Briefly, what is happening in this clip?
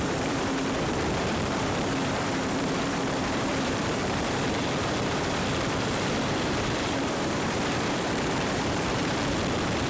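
Electric motor and propeller of an RC model airplane, heard loud and close from a camera on its fuselage: a steady propeller drone under heavy rushing noise.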